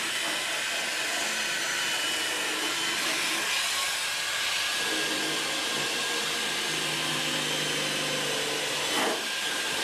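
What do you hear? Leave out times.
Corded electric power tool running steadily against the steel truck bed rail, cleaning off rust: a continuous high whine and gritty hiss, with a few brief knocks as the tool is pressed and moved along the rail.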